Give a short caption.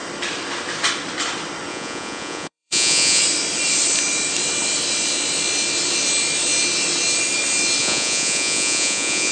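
Steady workshop hiss.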